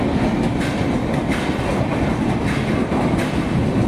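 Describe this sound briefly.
Express train running through a station at speed.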